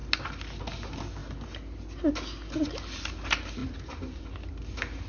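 Soft handling of a paper book's pages, with a few light taps and rustles of fingers on the paper, and two brief quiet vocal sounds a little over two seconds in.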